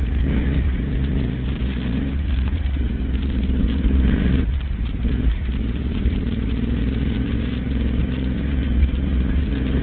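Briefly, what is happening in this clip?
Off-road motorcycle engine running at low speed as the bike is ridden over a rough dirt and cobblestone track.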